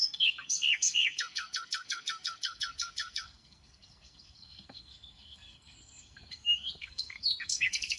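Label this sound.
songbird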